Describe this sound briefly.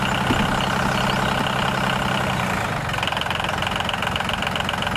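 Tractor engine running steadily.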